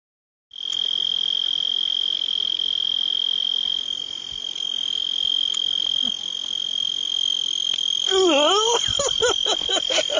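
Crickets singing: one continuous, steady, high-pitched trill that starts suddenly under a second in. A voice comes in near the end.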